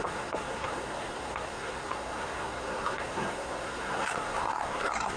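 Footsteps in sandals through water hyacinth and dry stalks: scattered crackles and clicks, then a denser run of crackling and rustling about four seconds in.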